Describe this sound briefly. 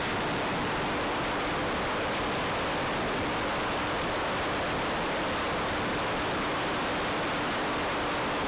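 Loud steady hiss with a faint steady hum underneath, unchanged throughout, as carried on the audio of the RC plane's analog FPV video feed.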